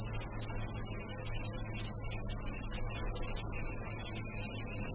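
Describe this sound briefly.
Steady high-pitched chorus of cicadas buzzing without a break, over a low steady hum.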